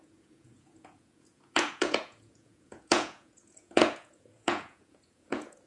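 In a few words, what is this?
chalk chewing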